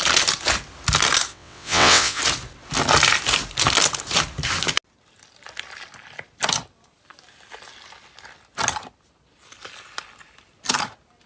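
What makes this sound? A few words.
slime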